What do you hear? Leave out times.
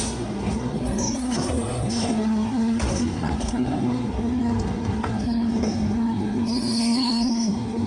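Pac-Tech rear-loader garbage truck idling.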